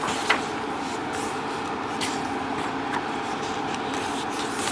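Magazine pages being handled and turned: a few faint, short paper rustles and taps, the clearest about half a second in and just before the end, over a low steady room hum.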